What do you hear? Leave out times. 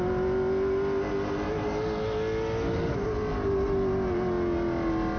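Late model stock race car's V8 engine heard from inside the cockpit at racing speed.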